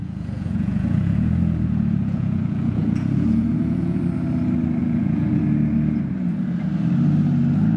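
Classic Datsun Z-car engines running with a low exhaust note that fades in and rises and falls in pitch twice as the cars are driven off slowly.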